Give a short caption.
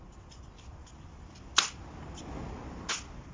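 Pneumatic nail gun firing nails into wooden strips as a door frame is assembled.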